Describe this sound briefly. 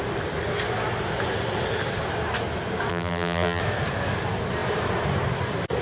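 Busy city street ambience.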